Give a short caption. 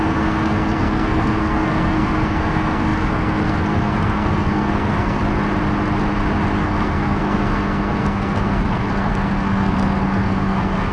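Honda S2000's four-cylinder engine cruising at high speed, heard inside the cabin under heavy wind and road noise; its note slowly falls in pitch as the car slows.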